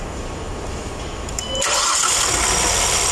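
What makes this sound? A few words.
car engine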